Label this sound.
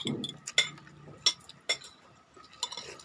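cutlery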